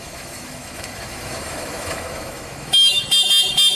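Steady outdoor background noise, then about three seconds in a vehicle horn sounds a quick run of short beeps.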